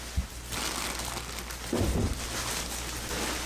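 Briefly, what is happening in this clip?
Thick plastic wrapping crinkling and crackling as it is pulled and bunched off a rolled, compressed mattress, with irregular louder crackles.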